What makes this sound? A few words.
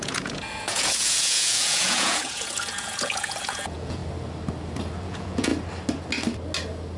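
water tap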